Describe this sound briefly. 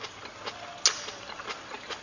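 Eating by hand: chewing and fingers picking at fried fish and rice on plates make an irregular run of small clicks and taps.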